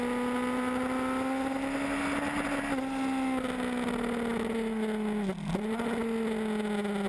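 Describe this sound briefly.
Yamaha R1 sport bike's inline-four engine running hard under load, its note rising and falling through the corners with wind rush over the onboard microphone.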